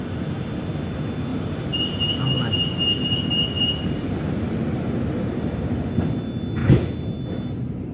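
MRT Blue Line metro train heard from inside the car, with a steady running rumble. About two seconds in, a high wavering tone sounds for about two seconds, and a single sharp clunk comes near the end.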